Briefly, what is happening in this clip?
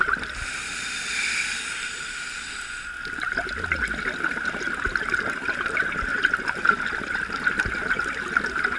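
Underwater sound through a dive camera's housing.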